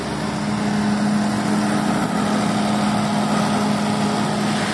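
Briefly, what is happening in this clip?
200 kVA FG Wilson diesel generator set running steadily at constant speed: a steady mechanical hum with a strong low drone.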